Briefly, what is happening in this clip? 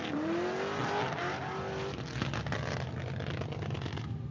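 Naturally aspirated Mast Motorsport LS7 V8 in a drift car.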